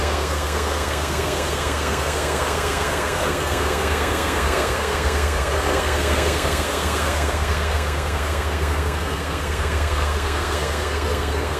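Sea surf washing steadily over a rocky shore, with a low rumble of wind on the microphone underneath.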